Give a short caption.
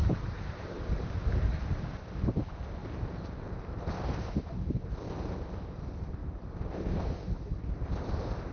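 Strong wind buffeting the microphone over surf breaking and washing up a sand beach.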